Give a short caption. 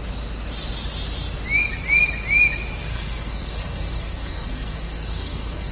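Field insects such as crickets stridulating.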